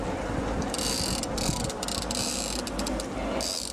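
Line-counter trolling reel clicking as line is worked during the fight with a large king salmon, over a steady low rumble.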